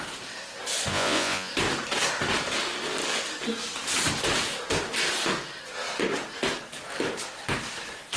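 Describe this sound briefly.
Two people doing double burpees on a rubber-tiled floor: a steady, irregular run of thuds and slaps as hands drop onto the mat and feet jump back and land.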